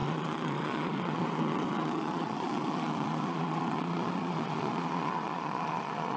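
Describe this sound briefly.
A pack of Bomber-class stock cars racing on an oval, their engines running loud and steady under throttle.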